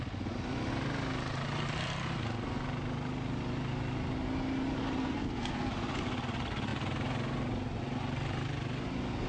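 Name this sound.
motorcycle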